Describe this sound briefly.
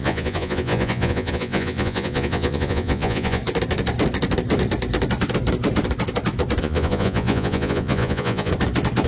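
Car engine held on a two-step launch-control rev limiter.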